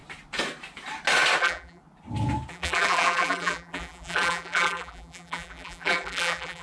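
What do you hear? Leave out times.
Plastic stacking rings clacking and knocking as a dog picks them up off the floor mat and drops them onto a ring-stacker pole: a string of sharp clatters.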